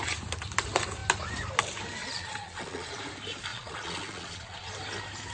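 Hands working in a plastic basin of water, sloshing and splashing with small clicks and knocks, for about two seconds. The sound then drops to faint outdoor background.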